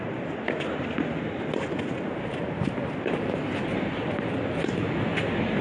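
Tennis rally on a clay court: sharp strikes of racket on ball and ball bounces, the loudest about every one and a half seconds, over a steady hiss.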